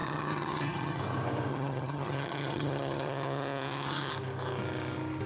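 1981 Honda CB750's air-cooled inline-four engine riding past and accelerating, its note rising twice, with abrupt changes where the footage is cut.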